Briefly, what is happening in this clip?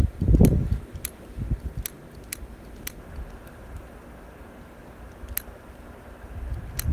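A dozen sharp, scattered clicks at uneven intervals.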